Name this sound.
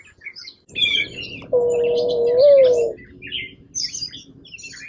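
mourning dove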